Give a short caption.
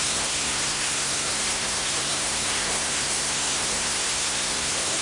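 TV-static white noise: a steady, even hiss with no breaks or changes, brightest in the treble.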